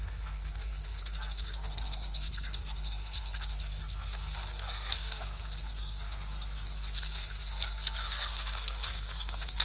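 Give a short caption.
African wild dogs' high-pitched twittering calls.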